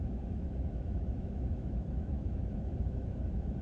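Steady low rumble of a car on the move, road and engine noise heard from inside.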